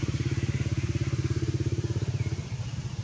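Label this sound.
motorcycle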